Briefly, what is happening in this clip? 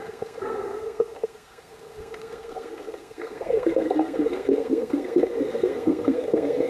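Muffled underwater sound of a snorkeler breathing through a snorkel, with water gurgling in the tube.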